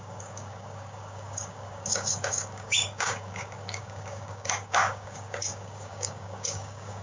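Scattered small clicks and scrapes of a screwdriver and fingers working a wire into the screw terminal of a plastic light switch, over a steady low hum.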